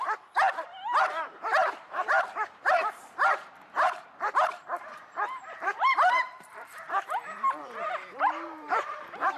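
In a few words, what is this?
dog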